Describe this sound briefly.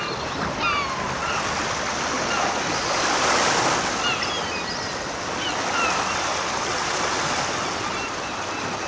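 Sea surf washing on a beach.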